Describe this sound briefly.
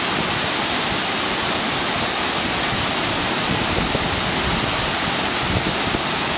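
Waterfall running near flood: a loud, steady rush of heavy whitewater pouring over rock and crashing into the pool below.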